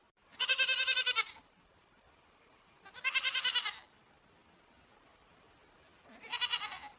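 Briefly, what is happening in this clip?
Goats bleating.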